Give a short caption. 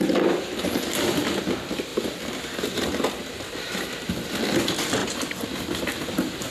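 Cardboard and paper packaging of a WPL D12 RC truck box rustling, scraping and tapping as it is handled and opened.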